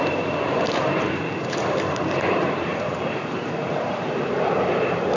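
Steady outdoor engine drone, like an aircraft passing, swelling slightly, with a few faint clicks.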